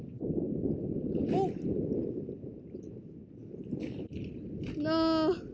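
Wind buffeting a head-mounted camera's microphone, a steady low rumble with a few short rustles. Near the end, a man's drawn-out vocal exclamation on one held pitch.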